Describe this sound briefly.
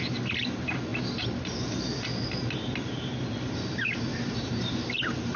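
Female sky-blue budgerigar warbling: a continuous run of rapid chirps, clicks and short chattering notes.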